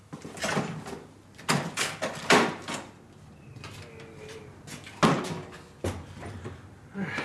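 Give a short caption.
Long-handled garden tools (shovels, a snow shovel and rakes) knocking and clattering as they are set one after another onto wooden wall brackets: a long run of irregular knocks and clicks.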